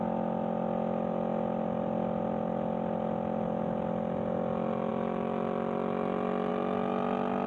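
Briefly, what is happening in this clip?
Honda Rebel 500's parallel-twin engine running while riding.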